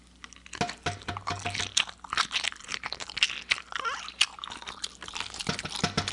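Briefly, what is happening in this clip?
Water running from a kitchen tap.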